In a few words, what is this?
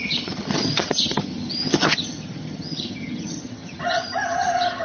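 birds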